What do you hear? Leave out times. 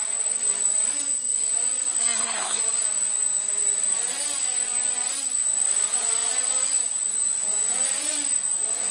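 Micro quadcopter's four Turnigy 1811 2900kv brushless motors spinning 5030 propellers in flight, a buzzing whine whose pitch keeps rising and falling as the throttle is worked to hold and move the craft. A steady high whine runs alongside.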